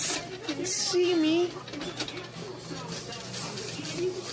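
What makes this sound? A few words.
spatula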